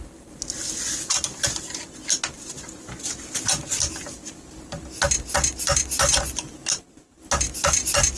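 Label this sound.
hand tools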